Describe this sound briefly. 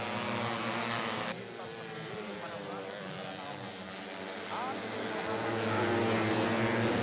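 A pack of 130 cc four-stroke underbone racing motorcycles passing at full throttle, many engines revving up and down over one another.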